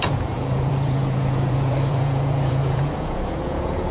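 Motor cruiser's engine running steadily at low speed, its note dropping to a lower hum about three seconds in. A brief click comes just after the start.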